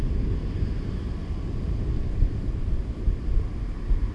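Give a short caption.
Wind buffeting a head-mounted action camera's microphone while riding a bicycle, a steady gusting rumble with a fainter hiss above it.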